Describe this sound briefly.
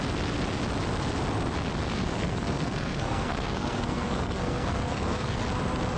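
Kawasaki Ninja ZX-10R at riding speed: steady wind rush over the microphone.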